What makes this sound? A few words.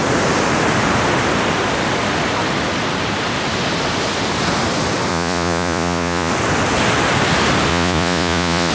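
ocean waves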